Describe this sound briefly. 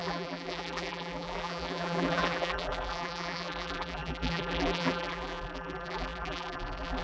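Shallow surf washing and sloshing around a wading angler's legs, with wind buffeting the microphone.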